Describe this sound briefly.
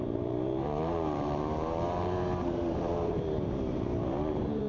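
Mini bike's motocross engine racing hard, its pitch climbing and dropping over and over as the throttle is opened and shut and the gears change.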